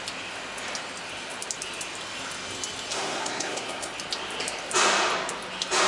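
Water leaking in thin streams from the open end of a large flanged steel pipe, falling and splashing as many small drips over a steady hiss of running water. It grows louder about four and a half seconds in.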